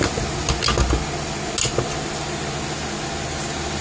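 Sharp clicks and light knocks as a transformer is worked loose and lifted off an electric fence charger's circuit board, the loudest snap about two seconds in. After that only a steady low hum remains.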